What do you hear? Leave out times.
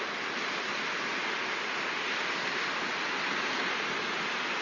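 Sea washing on the shore: a steady, even hiss of surf with no single breaker standing out.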